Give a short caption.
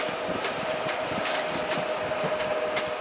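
PESA Dart (ED161) electric multiple unit rolling through station points: its wheels click and clatter irregularly over rail joints and switches, over a steady electric whine that grows slowly louder as the train passes.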